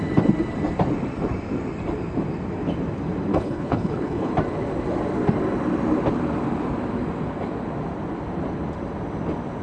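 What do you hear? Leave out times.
Southern Class 377 Electrostar electric train running slowly alongside the platform, its wheels clicking steadily over the rail joints.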